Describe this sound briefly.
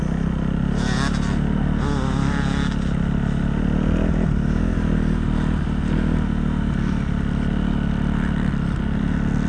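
Motocross bikes running on the track: a steady engine drone, with engines revving up and down and bikes passing closer a few times.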